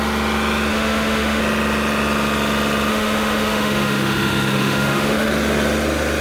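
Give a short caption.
Tractor diesel engines running hard and steadily as a small John Deere 3028EN compact tractor strains against a larger New Holland tractor in a tug-of-war.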